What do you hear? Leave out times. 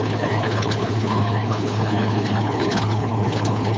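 Kubota M7171 tractor's four-cylinder diesel heard from inside the cab, running steadily at working load while driving a rotary harrow and seed drill: a steady low hum under a busy mechanical whirr.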